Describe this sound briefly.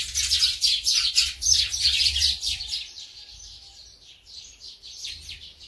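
Small wild birds chirping.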